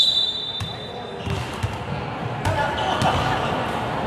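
Pickup basketball on a hardwood gym floor: a sharp knock right at the start, then a high steady squeal lasting about a second and a half. Scattered ball thuds and faint voices follow.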